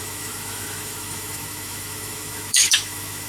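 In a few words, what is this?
ladle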